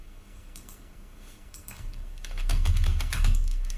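Computer keyboard: a few scattered clicks, then about halfway in a quick, louder run of keystrokes with low thuds as a terminal command is typed.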